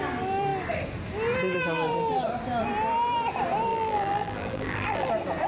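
An infant crying hard in long, rising-and-falling wails while her head is shaved with a razor. The wails break into shorter, choppier sobs near the end.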